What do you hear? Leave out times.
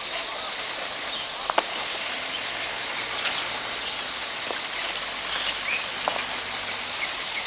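Riverbed ambience: a steady outdoor hiss with short bird chirps and a few sharp knocks of a digging tool striking stones and sand.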